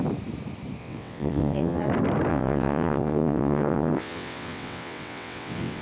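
Strong gusty wind buffeting a phone's microphone, a loud rumbling rush that eases briefly about half a second in, surges again, then drops off suddenly about three and a half seconds in to a steadier, lower rush.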